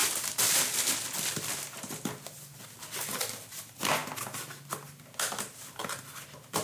Bunyi no.8 buang sampah
trowing garbage ambience
garbage, sandyrb, rubbish, cleaner